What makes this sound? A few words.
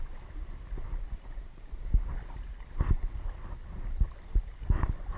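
wading footsteps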